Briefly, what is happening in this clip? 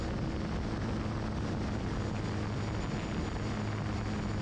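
A light aircraft's piston engine and propeller running steadily in flight.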